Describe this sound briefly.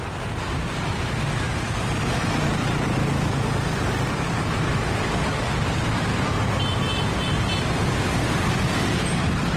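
Road traffic of passing motorbikes and scooters.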